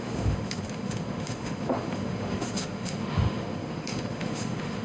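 Metal cookie scoop scraping and clicking in a bowl of stiff peanut butter and oat dough as it is packed, with a couple of soft thumps and a brief squeak about two seconds in.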